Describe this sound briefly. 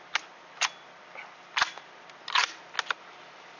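A run of about eight sharp clicks and knocks, unevenly spaced.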